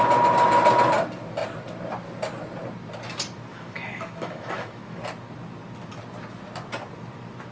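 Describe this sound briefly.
Electric sewing machine stitching a seam in two runs.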